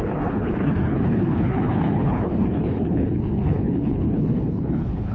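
An aircraft flying past over the ocean, a steady roar that swells a little around the middle, mixed with the wash of breaking surf.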